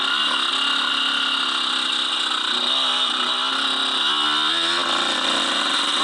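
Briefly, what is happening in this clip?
Dirt bike engine being ridden hard, its pitch rising and falling again and again as the throttle opens and the gears change.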